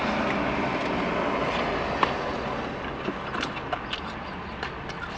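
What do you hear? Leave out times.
A motor vehicle passing outside the parked car, heard from inside the cabin.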